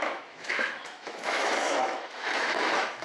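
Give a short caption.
Loose screws and nuts rattling and clattering inside plastic compartment organizer boxes as they are lifted and shifted, with sharp plastic clicks and knocks in a series of uneven bursts.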